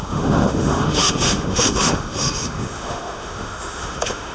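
Footsteps crunching in snow for the first two or three seconds, with wind rumbling on the microphone. After that it goes quieter, and a few sharp clicks come near the end.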